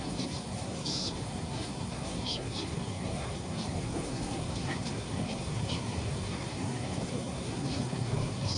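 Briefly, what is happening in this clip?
Outdoor ambience.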